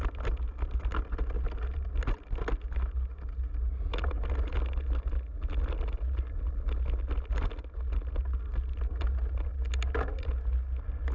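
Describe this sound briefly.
Mountain bike riding fast down a dirt trail: wind rumbling on the microphone, tyres on dirt, and frequent short rattles and knocks as the bike goes over bumps.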